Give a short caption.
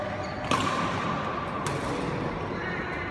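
Badminton rackets striking the shuttlecock in a rally.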